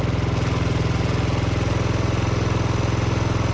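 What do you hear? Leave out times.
Royal Enfield Bullet 350's single-cylinder engine idling steadily while its carburettor's mixture screw is turned to tune the idle.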